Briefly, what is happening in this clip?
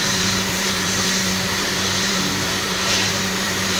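Hot air rework station's handpiece blowing hot air over a motherboard chip to desolder it, its fan giving a steady hum and hiss.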